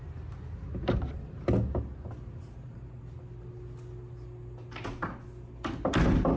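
A door with keys in its lock being handled: a series of clicks, knocks and rattles, the loudest a thud about six and a half seconds in.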